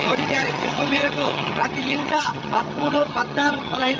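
People's voices speaking over the steady noise of street traffic.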